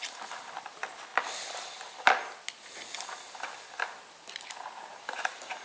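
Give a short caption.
Handling noise as a revolver is lifted out of a foam-lined hard case and turned in the hand: rustling with scattered small clicks.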